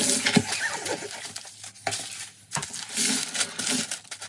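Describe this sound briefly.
Gift packaging being handled.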